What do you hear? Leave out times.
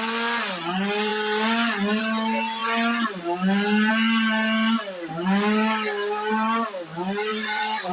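Two-stroke chainsaw cutting into a dead agarwood log.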